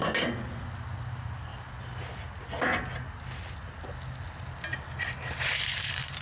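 A few light clicks and one sharp knock, then, for the last second or so, a spatula scraping along a cast iron skillet as it slides under a grilled pizza.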